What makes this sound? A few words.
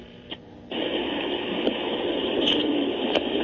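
radio static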